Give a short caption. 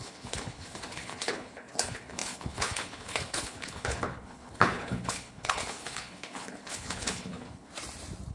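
Sheets of A4 copy paper handled by hand.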